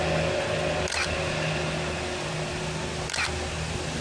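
Canon EOS-1Ds Mark II DSLR shutter released twice, about two seconds apart. Each release is a quick double clack of mirror and shutter, over a faint steady low hum.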